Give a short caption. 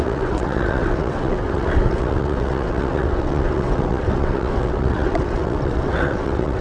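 Bicycle rolling along a paved trail: steady wind noise on the microphone over the rumble of the tyres on asphalt.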